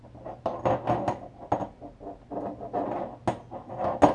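Test leads and metal alligator clips being handled on a workbench: a run of irregular clicks and rattling knocks as the clips and wires are picked up and moved, over a faint steady low hum.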